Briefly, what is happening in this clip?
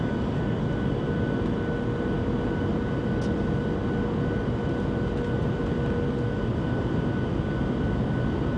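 Cabin noise inside a Boeing 737-700 on approach to land: the steady roar of its CFM56-7B turbofan engines and the airflow over the fuselage, with a steady whine from the engines on top.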